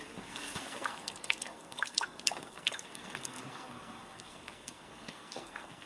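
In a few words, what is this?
rooster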